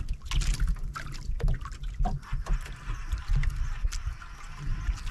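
Water lapping and gurgling against the hull of a small outrigger boat, over an uneven low rumble, with scattered light knocks and clicks.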